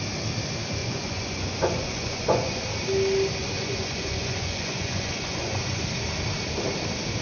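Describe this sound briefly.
Sliced gourd frying in oil in a pan with a steady sizzle.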